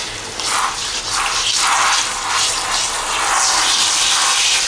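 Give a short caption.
Water spraying from a handheld shower head onto a cat's wet fur: a continuous hissing spray that swells and thins as the head moves.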